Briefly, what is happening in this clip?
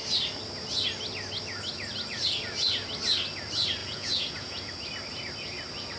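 Woodland ambience: a steady, high-pitched insect drone under repeated short, falling chirps.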